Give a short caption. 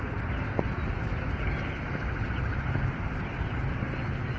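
Steady low rumble of road traffic passing nearby.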